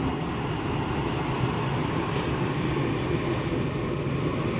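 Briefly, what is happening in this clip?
Steady low rumble and hiss inside the cabin of a parked VW Touareg 7L with its selector in park, even in level throughout.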